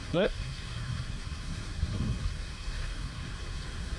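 Wind rumbling on an outdoor camera microphone, a low, uneven rumble, with one short spoken word near the start.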